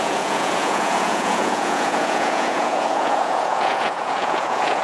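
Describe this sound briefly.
Open hot rod's engine running steadily at cruising speed.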